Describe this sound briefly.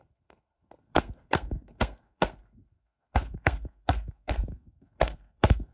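Rapid strings of gunshots, about twenty in three bursts separated by short pauses, as a shooter fires through a practical-shooting course.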